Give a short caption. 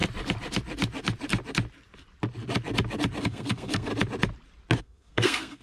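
A broad-bladed knife chopping scallions on a plastic cutting board: two quick runs of rapid knife strokes with a short pause between them.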